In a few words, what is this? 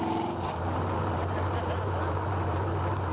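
truck engine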